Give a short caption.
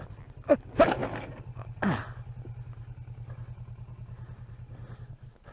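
Kawasaki Versys 650's parallel-twin engine running steadily.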